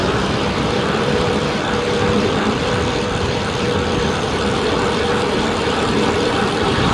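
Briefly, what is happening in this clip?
Steady rush of wind on the camera's microphone, with road noise from a road bike riding at speed.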